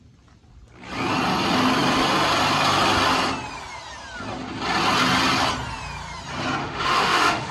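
DeWalt drill with a quarter-inch bit drilling through the top layer of sheet steel on a replacement inner tail panel, opening the screw pilot holes for plug welds. Three runs: a long one of about two and a half seconds starting about half a second in, then two shorter ones.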